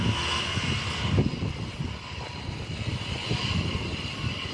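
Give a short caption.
Steady outdoor city background noise, mostly distant road traffic, with a faint steady high hum running through it and a few scattered light knocks.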